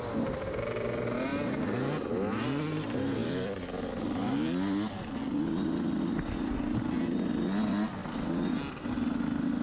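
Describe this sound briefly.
Motocross dirt-bike engines: several bikes revving, their pitches rising and falling over one another.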